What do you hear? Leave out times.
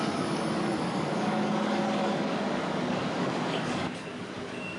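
Light-rail tram rolling in on street track and passing close by, with a faint rising motor whine. After a sudden drop in level.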